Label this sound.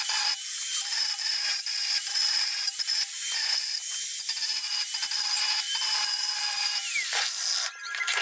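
angle grinder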